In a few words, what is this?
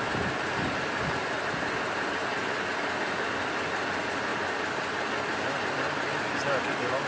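background noise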